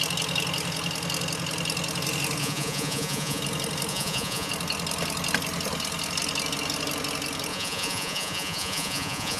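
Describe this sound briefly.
Jeep CJ's engine running at low revs as the Jeep crawls over rough dirt.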